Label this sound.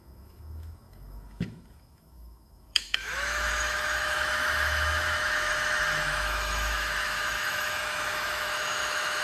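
fan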